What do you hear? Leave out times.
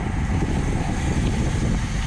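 Steady, loud wind noise buffeting a bike-mounted camera's microphone while riding a road bike at about 30 mph in a racing pack.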